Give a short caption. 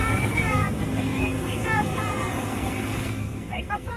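Car-wash water spray hitting the car's windows, heard from inside the car over a steady low rumble of the wash equipment.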